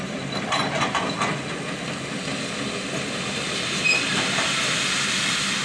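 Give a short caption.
Diesel engines of a dump truck and an excavator running steadily at a distance, with a constant low hum, over the rush of a shallow river.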